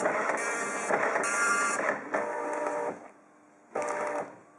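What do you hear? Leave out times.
OKI Microline 3320 nine-pin dot matrix printer printing.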